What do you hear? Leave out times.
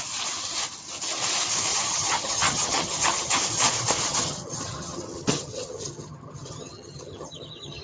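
Plastic carrier bag rustling and crinkling as heads of lettuce and chicory are pushed into it.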